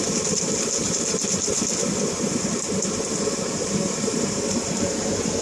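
Steady whir of a kitchen extractor hood fan, with the hiss and crackle of hamburger patties frying in a pan.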